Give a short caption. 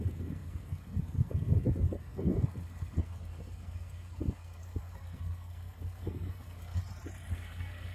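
Ducati Monster 797's air-cooled 803 cc L-twin engine idling with a steady low, uneven thrum.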